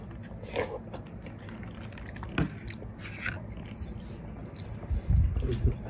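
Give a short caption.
A person chewing a mouthful of raw fish sashimi close to the microphone.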